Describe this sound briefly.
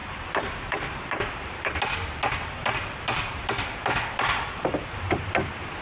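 Sharp blows of a hand tool striking wood.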